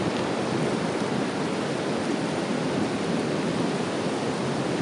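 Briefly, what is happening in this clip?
Alpine river running high with lots of water, a steady rushing roar of water pouring over a weir and through rapids.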